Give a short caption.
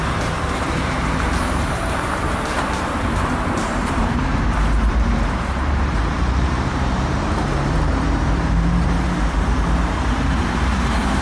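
Steady low outdoor rumble, heaviest in the deep bass, with a constant noisy hiss over it.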